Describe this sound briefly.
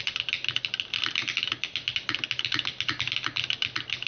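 Fast, continuous typing on a Mode Sonnet mechanical keyboard: a carbon fiber plate with no foam, lubed and filmed Zaku switches and GMK Norse keycaps.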